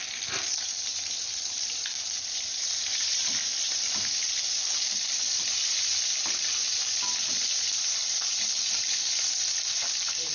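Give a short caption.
Gourami fish deep-frying in a wok of used cooking oil: a steady sizzle with a few faint clicks scattered through it.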